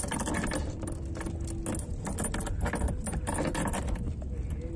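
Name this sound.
chain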